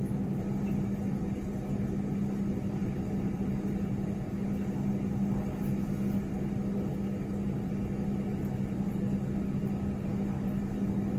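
A steady low hum with an even hiss, unchanging throughout, from a machine running in a small tiled bathroom.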